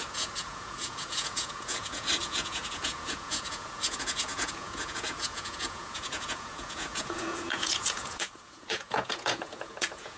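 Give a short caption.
Marker tip scratching faintly on textured watercolour paper in many short strokes as a small star is drawn.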